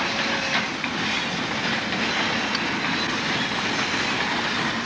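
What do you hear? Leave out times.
Freight cars rolling past at close range: steel wheels on rail, clacking over the rail joints, with some wheel squeal.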